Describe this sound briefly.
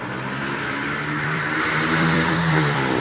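Engines of motor vehicles passing by.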